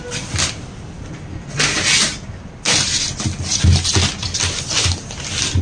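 Hands working brown pattern paper, a plastic ruler and a pen on a table: soft paper rustles and a few light taps. The sharpest tap comes about three seconds in, and a pair of knocks follows about a second later.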